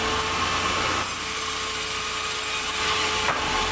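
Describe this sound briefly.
Large vertical band saw running and ripping wooden slabs: a steady whine over the noise of the blade cutting through timber, with occasional knocks as boards are handled.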